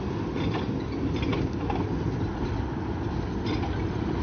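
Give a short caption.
LVS-86K tram running on its rails with a steady rumble.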